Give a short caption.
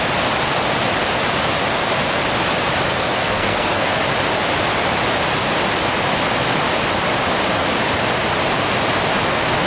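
Potomac River rapids at Great Falls: a loud, steady rush of white water pouring over rocks.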